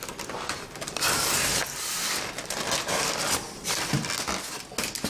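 Foam packing pieces being pulled and handled: an irregular run of scraping and rubbing with many light clicks and knocks.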